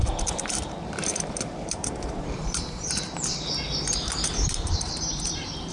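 Light metallic clicks and taps of fishing pliers on a lure's hooks while they are worked out of a bass's mouth, with a few soft thumps. A bird sings faintly from about three seconds in.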